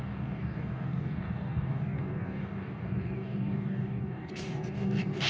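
Steady low engine rumble heard from inside a car, with a cluster of sharp clicks and a short high squeal near the end.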